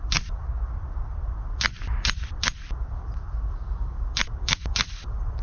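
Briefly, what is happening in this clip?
Air rifle pellets striking a paper target on a wooden post, each a sharp crack. They come in clusters of three or four shots, about two dozen in all, over a steady low rumble.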